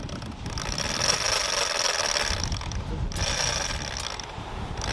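Large conventional big-game reel's drag paying out line as a hooked shark runs, a steady high-pitched whine that breaks off briefly twice in the second half.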